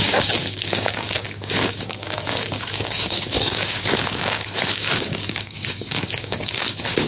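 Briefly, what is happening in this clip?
Plastic courier mailer crinkling and crackling as it is torn open by hand and a box is pulled out of it.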